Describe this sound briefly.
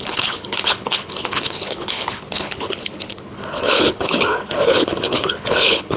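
Close-miked eating of bone marrow: wet chewing and mouth clicks, mixed with a metal spoon scraping marrow out of a split roasted bone.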